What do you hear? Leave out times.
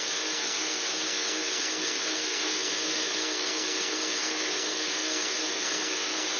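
Electric motor of a forage chopper running at speed: a steady hum over an even rushing noise, unchanging throughout.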